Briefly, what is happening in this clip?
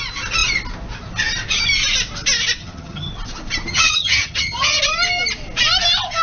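A flock of gulls calling close overhead.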